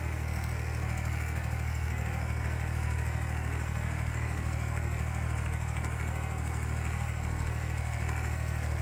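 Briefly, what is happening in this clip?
Boat engine running at a steady speed, heard from on board as an even, deep drone that doesn't change.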